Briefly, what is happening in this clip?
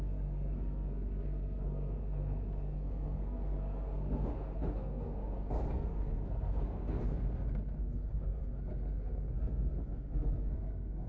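MTR Kwun Tong Line Q-Train running between stations: a steady low rumble of wheels on track and traction motor hum.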